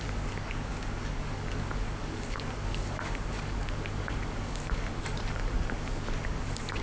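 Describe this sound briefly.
Domestic cat grooming itself, its tongue licking and nibbling its fur in quick, irregular clicks, over a steady low hum.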